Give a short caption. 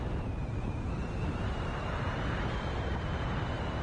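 Wind rushing over the microphone while moving fast downhill: a steady loud rumble, with a thin high whine that wavers slowly in pitch throughout.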